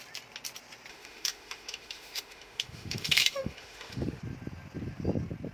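Scattered light clicks and taps from hand work on a plastic ink cartridge, with a short scrape about halfway through. The second half is a dense run of dull low knocks and rubbing.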